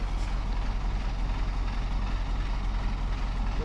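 Heavy dump truck's diesel engine idling steadily close by, a constant low rumble.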